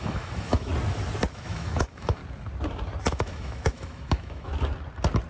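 Aerial fireworks shells bursting: an irregular series of sharp bangs, about two a second, over a continuous low rumble.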